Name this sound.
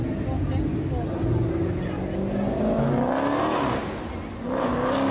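car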